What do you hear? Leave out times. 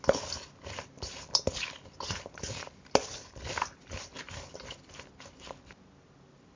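Sweet potato strips being tossed with frying powder in a stainless steel bowl with a wooden spoon: irregular clacks and scrapes in two long bouts with a quiet pause between.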